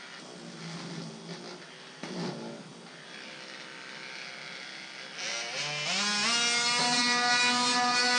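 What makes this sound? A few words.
oscillating multitool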